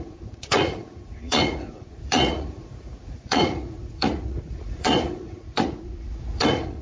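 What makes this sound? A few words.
hammer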